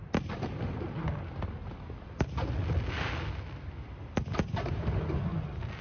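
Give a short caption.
Aerial fireworks going off.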